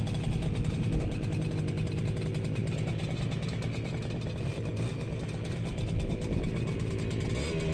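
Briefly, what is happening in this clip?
Romet Motorynka moped's 023 two-stroke single-cylinder engine idling steadily with a fast, even putter.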